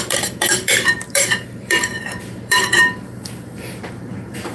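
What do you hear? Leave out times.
A spoon scraping and clinking against a glass mixing bowl as a thick, creamy pot pie filling is spooned out into a glass pie dish.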